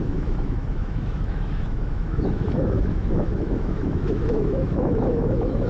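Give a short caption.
Wind buffeting an outside camera microphone over the low running of a vehicle's engine as it pulls away from a stop and drives slowly.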